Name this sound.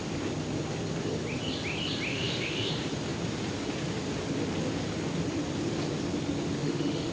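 bird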